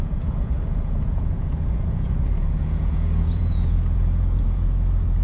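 Car driving: a steady low engine and road rumble, heard from inside the cabin.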